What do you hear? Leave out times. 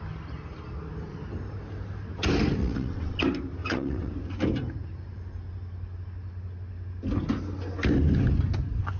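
Metal compartment doors on a Reading utility service body being opened and slammed shut, their paddle latches clicking.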